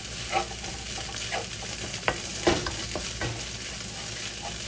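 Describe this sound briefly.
Egg, garlic and crab meat sizzling in a hot wok while a wooden spatula stirs and scrapes through them, with a few sharp taps of the spatula against the pan.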